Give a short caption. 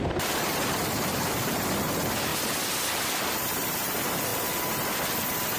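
UH-60 Black Hawk helicopter hovering during a cable hoist, its rotor beat and rotor wash buffeting the microphone with an uneven low rumble.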